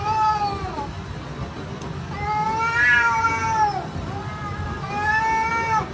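A small tabby-and-white cat meowing in four long, drawn-out cries, each rising and then falling in pitch, as a golden retriever holds it by the back with its mouth.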